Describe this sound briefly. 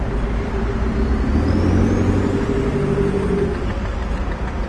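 City street traffic.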